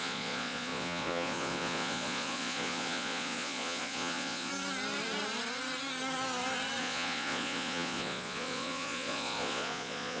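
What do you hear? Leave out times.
Several gas-powered 5th-scale RC off-road trucks' small two-stroke engines racing together, many overlapping engine notes revving up and falling off constantly as they throttle through the track.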